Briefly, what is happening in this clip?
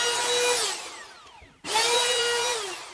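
A handheld wood router running in two short, faint bursts.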